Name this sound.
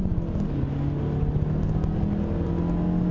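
car engine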